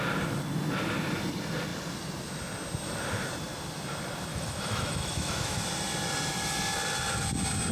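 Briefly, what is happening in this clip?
Electric motor and propeller of a Dynam Beaver RC model plane making a low pass with flaps down.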